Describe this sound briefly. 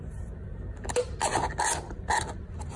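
Hands handling a paper takeaway bag, a plastic drink cup and a straw.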